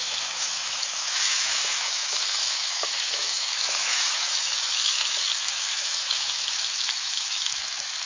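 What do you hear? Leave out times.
Bacon-wrapped pork rolls sizzling loudly in a cast-iron skillet, the fat frying steadily.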